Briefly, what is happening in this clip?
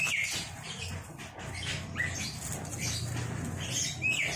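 Free-range village chickens clucking and calling as they forage.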